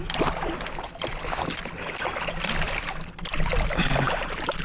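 Water splashing as a hooked redfish thrashes at the surface beside a kayak during the fight, with irregular sharp splashes and knocks.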